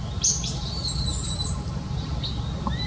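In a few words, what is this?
macaque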